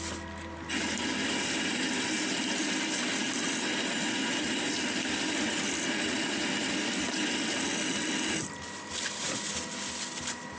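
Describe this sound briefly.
Kitchen tap running into a stainless sink, with water splashing over cabbage being rinsed.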